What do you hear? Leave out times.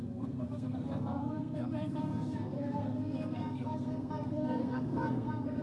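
Engines running steadily in the background, a constant low drone, with people talking close by.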